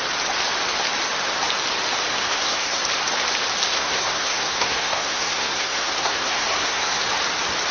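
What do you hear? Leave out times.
Rain falling steadily on a surface, an even hiss of drops.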